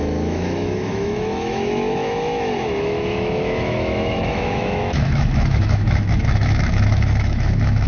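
Ram pickup's Hemi V8 revving, its pitch climbing, dipping briefly about two and a half seconds in, then climbing again. About four and a half seconds in, a louder, rougher sound with a heavy low rumble takes over.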